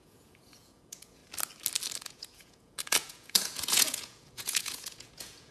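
A trading card pack's wrapper being torn open and crinkled: quiet at first, then several short rips and crackles from about a second in.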